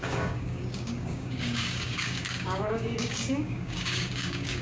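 Metal wire skimmer clinking against a frying pan and steel plate, with short bursts of hot oil sizzling as papad fryums go into it. The clinks and sizzles come thick and fast from about one and a half seconds in.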